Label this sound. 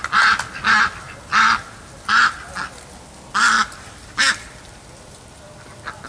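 duck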